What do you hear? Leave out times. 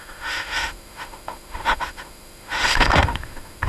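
Handling noise on an underwater action camera being hauled aboard: irregular rubbing and scraping on its housing.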